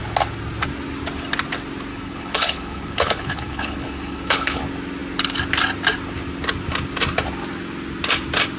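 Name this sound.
plastic toy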